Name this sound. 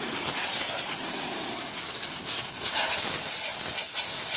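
pressure washer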